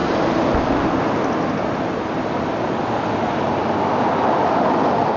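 A car and a tour bus driving past close by on the road, a steady rush of tyre and engine noise that swells near the end and then drops away.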